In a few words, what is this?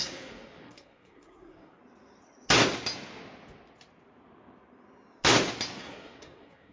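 rifle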